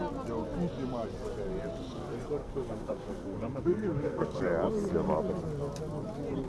Mercat dels Encants Vells
Emblematic open-market of junk, old-kind objects and clothes.